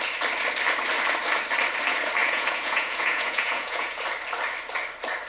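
Small audience clapping, a steady patter of many hands that fades away near the end.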